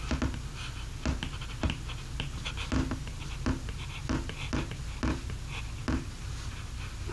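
A stylus tip tapping and sliding on a tablet's glass screen while a word is handwritten: about a dozen sharp, irregularly spaced taps, with faint scratching between them and a brief hiss at the start.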